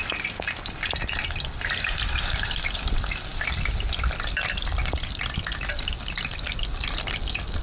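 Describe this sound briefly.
Battered sea bass fillets frying in hot oil in a pan.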